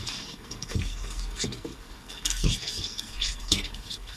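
Spoon stirring thick tomato sauce in a stainless steel pot: faint, irregular squelching and scraping with soft knocks against the pot as the tomato paste is stirred in to dissolve.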